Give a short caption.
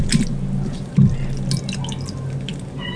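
Wet batter dripping and splashing from a plastic draining basket of battered tofu cubes as it is lifted out of the batter bowl and drained. Several sharp knocks of the basket and bowls are heard.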